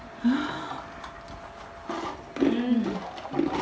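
Short wordless vocal sounds from people suffering the heat of very hot wing sauce: brief falling-pitch groans and hissing, sharp breaths.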